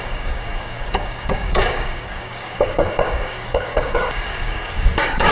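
Hammer driving a 16-penny nail into pine wall blocking: light taps in small groups of about three, then harder, quicker blows near the end.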